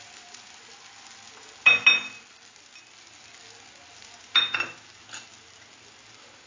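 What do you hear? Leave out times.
Water with fried onion and spices heating in an iron kadhai on a gas stove, with a faint steady sizzle, not yet at the boil.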